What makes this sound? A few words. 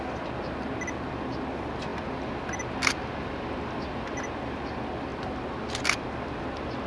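camera shutter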